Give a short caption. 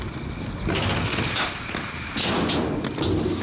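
Inline skate wheels rolling and scraping on skatepark concrete, broken by several sharp thuds and slaps as the skater lands and strikes the ramps.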